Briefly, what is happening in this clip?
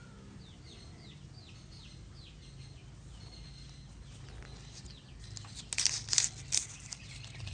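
Hands working a small bonsai in a plastic grow bag: two clusters of sharp clicks from the branches being cut or snapped.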